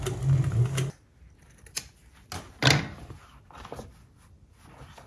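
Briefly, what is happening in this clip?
Sewing machine stitching Alcantara in four short runs, each an even, fast needle rhythm that starts and stops abruptly. Between the runs come quieter stretches of fabric handling with a few sharp clicks.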